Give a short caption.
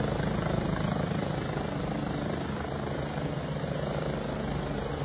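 Helicopter hovering close by, its rotor beating steadily and loudly without pause.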